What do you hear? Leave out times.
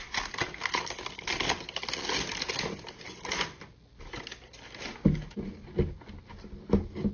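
Paper wrapping being peeled and torn off a plastic toy capsule, crinkling and rustling in irregular bursts.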